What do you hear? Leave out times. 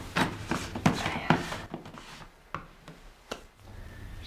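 Light knocks and clinks of a thermos food jar and a bowl being handled as soup is served. A couple of sharp clicks follow.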